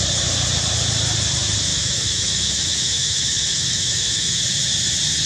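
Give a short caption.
Steady high-pitched chorus of insects droning without a break.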